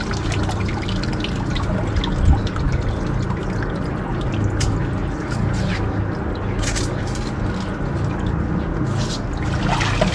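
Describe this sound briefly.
Muddy water sloshing and trickling.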